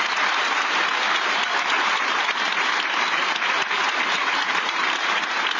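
A large crowd applauding, a dense steady clapping that does not let up.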